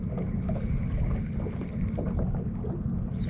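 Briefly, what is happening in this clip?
Wind buffeting the microphone: a steady low rumble with faint scattered ticks.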